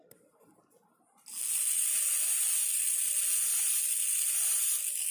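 Dental handpiece with a burr running and cutting a typodont premolar to break through its distal proximal contact: a loud steady hiss with a faint steady hum beneath, starting about one and a half seconds in and stopping just before the end.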